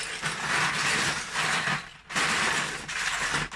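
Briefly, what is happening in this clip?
Loose Lego bricks clattering as hands rake and sift through plastic storage tubs full of them: a continuous rattle of plastic on plastic, with a few brief lulls.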